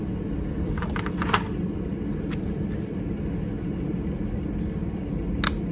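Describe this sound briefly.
Light clicks and handling noises as a smartwatch band, magnetic charging puck and plastic packaging tray are handled, over a steady low hum.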